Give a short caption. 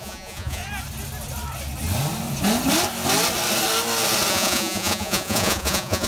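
Sports car engine idling, blipped up in about four quick revs that rise and fall back, with crowd chatter around it.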